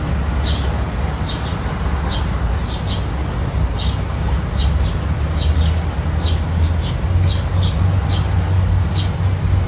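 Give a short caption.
Small birds chirping.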